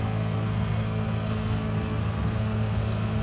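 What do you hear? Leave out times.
Case 730 tractor's four-cylinder gas engine running while pulling a rotary mower.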